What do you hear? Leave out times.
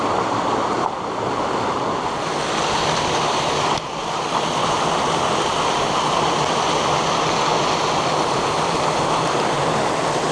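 Mountain stream pouring over rocks in small waterfalls.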